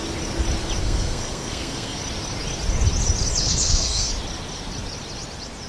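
Nature ambience: a steady low hiss and a low rumble, with a quick flurry of high bird chirps about three and a half seconds in and a few faint chirps near the end.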